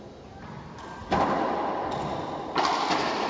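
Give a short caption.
Racquetball rally: about a dozen sharp cracks of the ball off racquets and walls, each ringing with the echo of the enclosed court. Short high squeaks of sneakers on the hardwood floor come between the hits.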